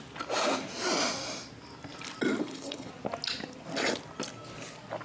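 A person eating rice and egg curry with his fingers: scattered wet mouth smacks and chewing, with a breathy noise about a second in and a sharp click, the loudest sound, about two and a half seconds in.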